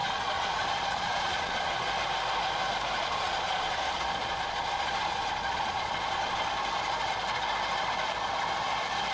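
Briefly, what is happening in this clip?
Tractor engine running steadily under load while it drives a trailed manure spreader that is flinging solid manure out of the back; a continuous, even mechanical din with no breaks.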